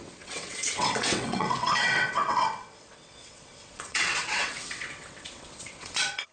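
Dishes and cutlery clinking, with the loudest, ringing clink about one and a half seconds in and a few sharper knocks later; the sound cuts off suddenly near the end.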